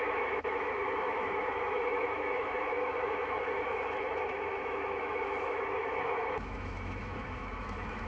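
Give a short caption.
President Lincoln II+ CB transceiver on AM, its speaker giving out a steady rush of static and interference from the 27 MHz band.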